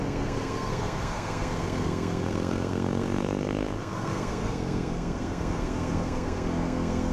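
Suzuki DR-Z400 supermoto's single-cylinder engine accelerating. Its pitch rises through a gear, drops at a shift about three and a half seconds in, then climbs again.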